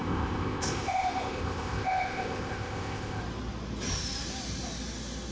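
Passenger doors of a 4000-series subway car closing at a station stop: two short door-chime beeps about a second apart over a steady hiss, then the doors shut with a knock about three and a half seconds in.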